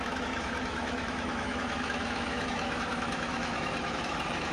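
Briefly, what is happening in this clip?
Engines of a river passenger launch running steadily under way: a loud, even drone with a steady hum.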